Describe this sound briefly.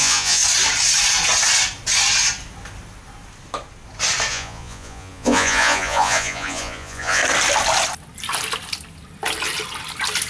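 Water sloshing, splashing and dripping in basins as wet potato slices are stirred and scooped out of soaking water with a plastic strainer basket.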